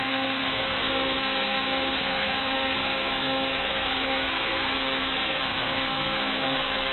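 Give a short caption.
Steady static hiss with a faint, even hum of a few steady tones.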